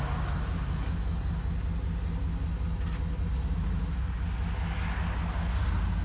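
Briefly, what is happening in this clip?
1990s GM full-size pickup truck's engine running steadily at idle, a low rumble.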